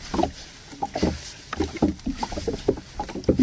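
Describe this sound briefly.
Small boat rocking.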